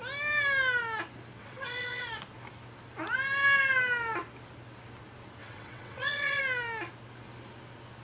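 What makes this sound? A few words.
cat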